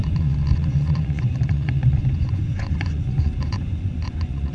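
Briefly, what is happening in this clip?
Cabin noise of an Airbus A318-111 taxiing: a steady low rumble from its CFM56 engines at taxi power and the wheels rolling on the taxiway.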